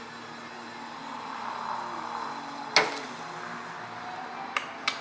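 A steady motor hum with a hiss that swells about one and a half seconds in, then one sharp metal clank about two and a half seconds in and a few lighter clicks near the end, as a metal plate is handled on a belt grinder's tool-rest table.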